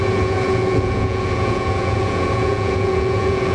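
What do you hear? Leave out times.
Electric passenger train running at a steady speed, heard from the driver's cab: continuous rumbling running noise with a steady whine from the traction drive that creeps slightly higher in pitch.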